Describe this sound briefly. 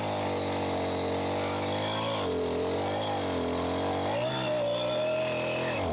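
Husqvarna 372XP 70 cc two-stroke chainsaw running. It is revved in three quick blips.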